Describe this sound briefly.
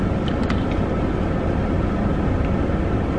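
Steady low rumble inside a car's cabin.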